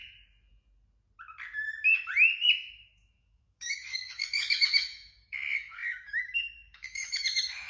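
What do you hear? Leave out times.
Male cockatiel singing: a string of short whistled phrases made of quick rising chirps, with brief pauses between them.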